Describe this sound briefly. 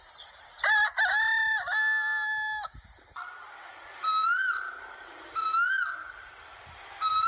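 Birds calling and chirping. A few loud, pitched call phrases come first.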